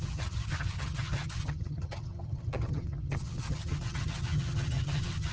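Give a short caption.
Paint roller on an extension pole rolling white paint across a ceiling: a steady rubbing swish of back-and-forth strokes.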